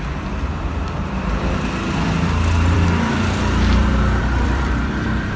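A motor vehicle passing on the street, a low rumble that swells to its loudest about halfway through and then eases off.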